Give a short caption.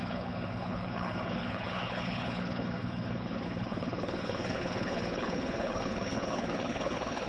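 Helicopter running close by.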